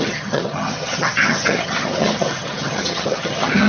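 Pug puppies snuffling and licking at close range, a scatter of short soft noises with a brief high squeak about one and a half seconds in.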